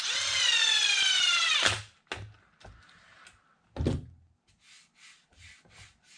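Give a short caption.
Cordless electric screwdriver driving screws into an RC truck's plastic chassis.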